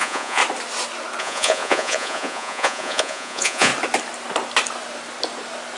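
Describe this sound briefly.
Dachshund chewing a hard dental chew.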